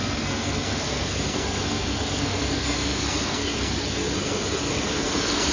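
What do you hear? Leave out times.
Laser tube cutting machine running with a steady low hum and hiss.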